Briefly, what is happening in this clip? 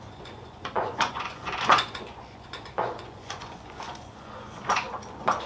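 Hydraulic floor jack being pumped to lift a truck's front axle toward full bump.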